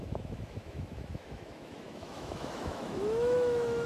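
Steady rushing noise that grows louder, with a person's voice drawing out one long note for about a second near the end.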